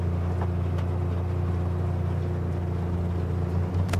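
John Deere Gator utility vehicle's engine running steadily as it drives along at an even speed, a constant low hum. The hum shifts slightly near the end.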